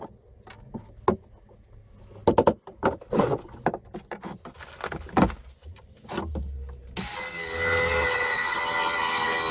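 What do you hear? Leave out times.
A claw hammer rapidly tapping a steel nail puller in short, repeated bursts of metal-on-metal strikes, driving its claws under nail heads in pallet boards, with scattered clicks and knocks between.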